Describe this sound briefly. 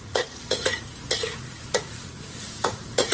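Squid pieces sizzling in a steel wok while a metal spatula stirs and scrapes them, its strokes clicking against the pan again and again.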